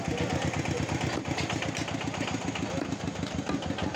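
A small engine idling steadily close by with a rapid, even beat, over which a butcher's cleaver chops into beef on a wooden block a few times, each chop a sharp knock.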